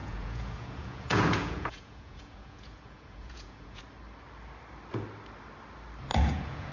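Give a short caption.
Hatchet chopping a lamb carcass on a wooden stump block.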